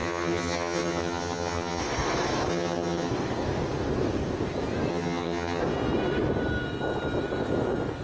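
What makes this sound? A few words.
jet airliner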